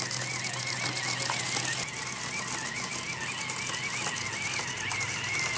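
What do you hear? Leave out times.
Small electric gear motors of a cardboard carrier robot whining and rattling as it drives across a tiled floor, the thin whine wavering up and down in pitch.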